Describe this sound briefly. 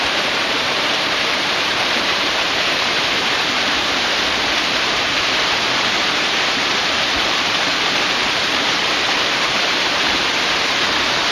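Small waterfall cascading over rock ledges: a steady, even rush of falling water.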